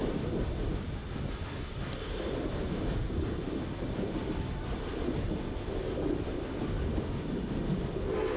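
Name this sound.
steam whistle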